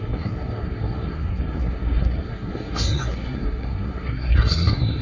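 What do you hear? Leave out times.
Gulls calling.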